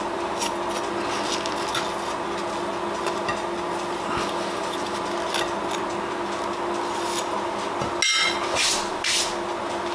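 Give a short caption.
Metal spoon clinking and tapping against a glass bowl while a slice of French toast is turned in cinnamon sugar: a dozen or so sharp clinks.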